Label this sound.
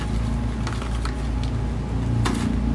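packaging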